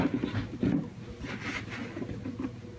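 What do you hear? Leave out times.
Tissue paper rustling and crinkling in a cardboard shoebox as shoes are handled.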